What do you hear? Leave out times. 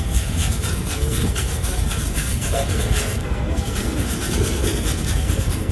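Rapid back-and-forth abrasive scrubbing on the steel shell of a car muffler, the surface around a rust hole being cleaned up for a patch.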